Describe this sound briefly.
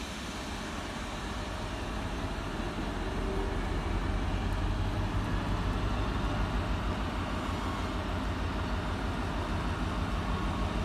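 British Rail Class 60 diesel locomotive 60024 running light engine past at low speed, its eight-cylinder Mirrlees diesel engine throbbing.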